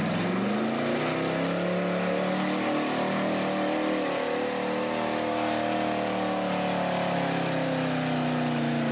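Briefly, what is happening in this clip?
Engines of lifted square-body Chevrolet mud trucks revving hard through deep mud, the pitch climbing and falling again and again as the drivers work the throttle.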